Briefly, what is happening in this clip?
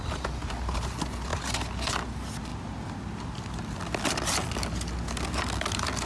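Cardboard toy box with a plastic window being torn open by hand: scattered rips and crackles.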